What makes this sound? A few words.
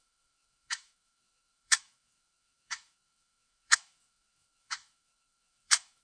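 clock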